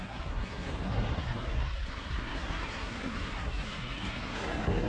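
Wind buffeting the microphone over the wash of choppy sea around a small sailboat under sail, a steady rushing noise.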